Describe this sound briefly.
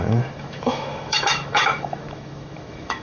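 Metal clinks and knocks from a stainless-steel container being handled.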